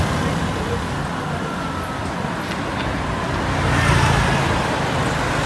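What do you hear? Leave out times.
Road traffic: motor scooters and cars driving past on a city road, engines humming under steady tyre noise.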